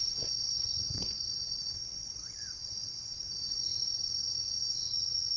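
Crickets trilling in a steady, high-pitched chorus.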